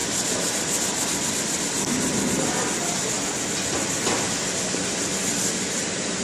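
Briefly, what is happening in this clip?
POLO DX 115 automatic knife sharpening machine running, a steady hum under a continuous abrasive grinding rub.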